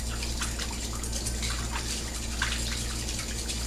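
Wire whisk beating a thick, lumpy egg-yolk and anchovy-paste dressing in a bowl: irregular wet clicks and taps of the wires against the bowl, over a steady low hum.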